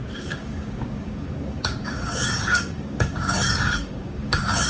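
Sharpening stone of a KME guided knife sharpener drawn along the edge of a 4-inch Henckels paring knife with very light pressure: three faint strokes about a second apart in the second half, the light alternating strokes that remove the burr before moving to a finer grit.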